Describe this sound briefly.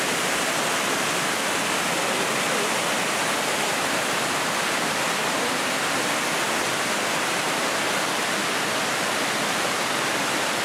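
Creek rushing over rocks in white-water rapids: a loud, steady wash of water.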